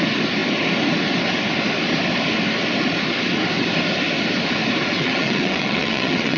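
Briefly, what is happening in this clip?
Waterfall and river rapids rushing.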